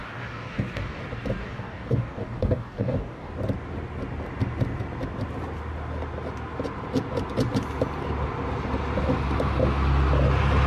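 Thin metal pick scraping and picking in the slot of a screw head on a wooden saw handle, making scattered small clicks and scratches. A low rumble builds near the end.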